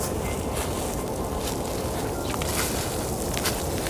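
Steady outdoor background noise in a wood, with a few faint rustles and clicks from handling and movement.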